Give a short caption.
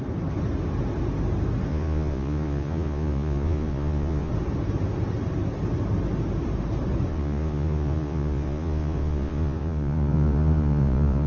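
Airbus A330 cabin noise at cruise.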